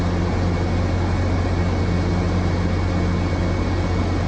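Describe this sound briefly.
Diesel-hauled MBTA commuter rail train pulling in and braking to a stop.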